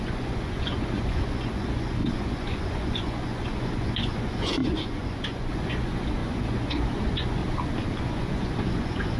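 Fingers mixing rice with curry on a plate by hand: scattered small wet clicks and squelches, with one sharper click just before four and a half seconds in, over a steady low background hum.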